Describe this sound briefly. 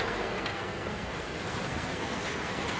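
Freight train moving slowly through a street grade crossing: diesel locomotive engine running with rail wheel noise, steady throughout.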